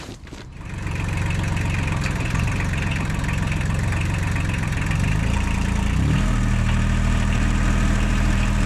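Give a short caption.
Several sharp metal knocks as a heavy forged wrench is used as a hammer on the loader's pallet forks.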